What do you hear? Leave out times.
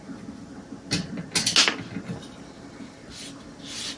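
Handling noise from taking the wire front guard off a floor fan.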